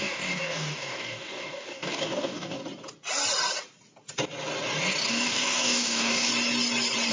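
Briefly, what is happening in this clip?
A cordless drill spins a steel bolt whose end is pressed against an angle grinder's abrasive disc, grinding the metal.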